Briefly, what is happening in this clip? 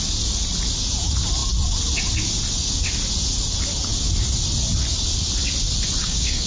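Steady high-pitched chorus of summer insects in park woodland, with faint irregular clicks and a low rumble underneath.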